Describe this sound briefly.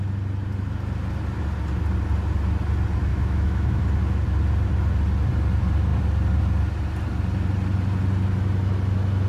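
Engine of a squarebody Chevrolet pickup running at road speed under a heavy load, heard from inside the cab as a steady low drone over road noise. Its pitch shifts a few times along the way.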